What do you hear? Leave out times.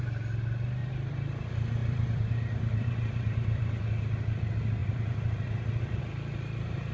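Off-road vehicle engine running as it drives a rough dirt trail.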